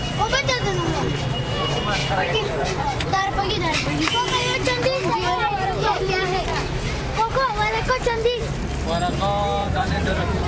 Kabul, Lycee Esteqlal, children buying sweets after school is out
Kabul, Afghanistan